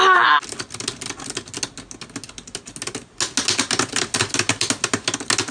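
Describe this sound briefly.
Fingers typing fast on an HP laptop keyboard.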